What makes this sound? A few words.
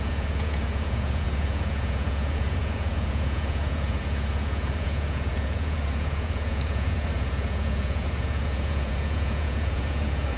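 car engine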